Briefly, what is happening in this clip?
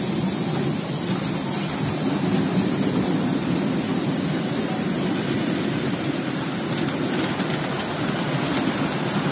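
Miniature steam train running with passengers aboard: a steady rushing noise of the wheels on the rails and the locomotive's steam.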